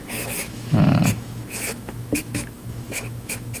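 Black felt-tip marker drawing on paper: a faint series of short strokes scratching across the sheet.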